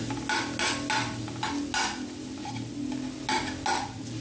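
Metal spoon scraping and clinking against a stainless steel frying pan as chopped onions, green chillies and ginger are stirred and fried, in quick strokes with a pause in the middle. A low steady hum runs underneath.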